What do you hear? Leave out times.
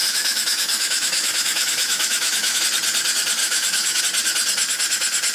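Home-built model stationary steam engine running on compressed air: a loud, steady hiss of exhaust air pulsing rapidly with each stroke. The owner calls it a lot of exhaust noise and judges the exhaust port too small.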